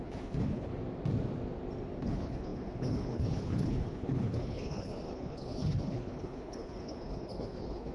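Basketball being dribbled on a hardwood gym floor, an irregular run of bounces mostly in the first six seconds, with short high sneaker squeaks.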